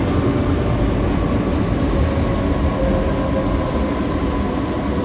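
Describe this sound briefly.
Bombardier Intercity 2 double-deck train rolling along a station platform: steady rumble of the wheels with a steady electric whine.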